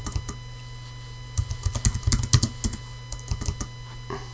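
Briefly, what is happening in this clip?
Typing on a computer keyboard: quick runs of keystrokes with short pauses between them, over a steady low hum.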